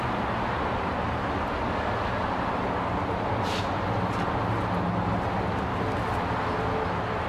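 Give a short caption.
Steady roar of road traffic, an unbroken wash of passing vehicles.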